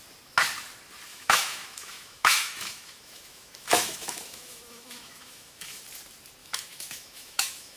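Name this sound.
chopping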